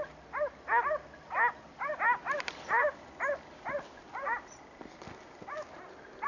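Hunting dogs barking in a quick, irregular run of short barks, about two to three a second, thinning out near the end.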